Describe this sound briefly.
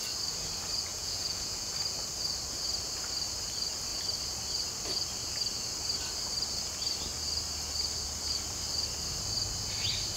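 Steady insect chorus: crickets trilling continuously in a high, fast-pulsing drone.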